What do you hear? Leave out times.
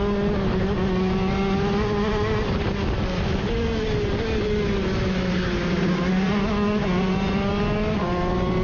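Onboard sound of a ROK Shifter kart's 125cc two-stroke engine at racing speed, its revs rising and dropping again and again, with the engines of other karts running close by.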